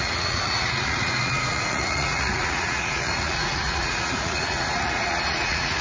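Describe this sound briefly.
DCK KQU160 electric paddle mixer running steadily under heavy load, its motor whining evenly as the spiral paddle churns thick cement-and-sand mortar.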